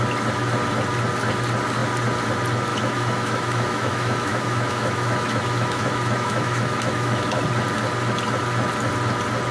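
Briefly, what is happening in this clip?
KitchenAid top-loading washing machine in its wash agitation: water churning and sloshing steadily around the agitator with the load of clothes. A steady electrical hum from the frequency converter powering the machine runs underneath.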